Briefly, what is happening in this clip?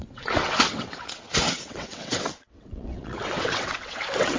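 Footsteps crunching on loose pebbles at the edge of a lake, with small splashes of water, in irregular steps.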